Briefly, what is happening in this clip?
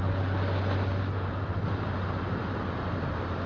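Riding noise from a moving motorcycle: steady wind and road rush with the engine running underneath.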